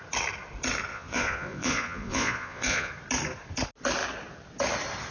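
Footsteps crunching in snow at a walking pace, about two steps a second, stopping near the end.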